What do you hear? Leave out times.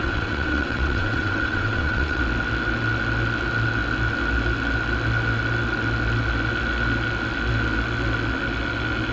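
Paramotor engine and propeller running steadily in cruising flight: a constant high whine over a low rumble, with wind noise on the microphone.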